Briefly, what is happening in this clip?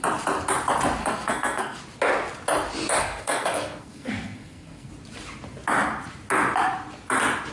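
Table tennis rally.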